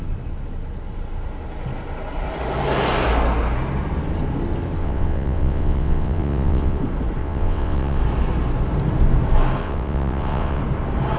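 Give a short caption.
Car driving along a road: steady engine and tyre rumble.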